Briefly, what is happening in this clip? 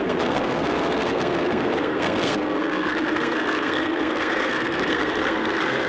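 Motor scooter engine running steadily at cruising speed, about 60 km/h, with wind rushing over the microphone.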